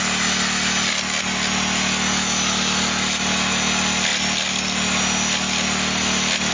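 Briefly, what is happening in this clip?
A small engine running steadily.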